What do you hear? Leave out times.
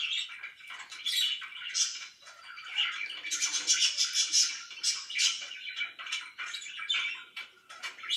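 Several pet budgerigars chattering without pause, a dense mix of chirps and sharp squawks.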